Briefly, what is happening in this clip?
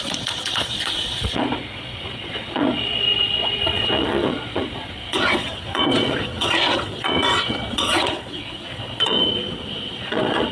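Panch phoron seeds spluttering in hot mustard oil in a kadai.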